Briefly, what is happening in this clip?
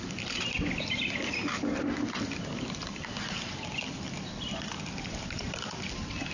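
Long-tailed macaques chewing and picking food off the ground: scattered small clicks and crunches.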